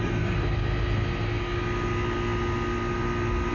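Steady machine drone with a low hum and a few constant tones, holding level without change.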